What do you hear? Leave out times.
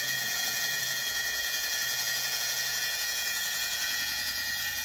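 Parkside PKBM 1800 A1 1800-watt core drill running steadily under load, its core bit grinding dry into a concrete paving slab while held freehand, without a drill stand. A high, many-toned motor whine sits over the rough grinding.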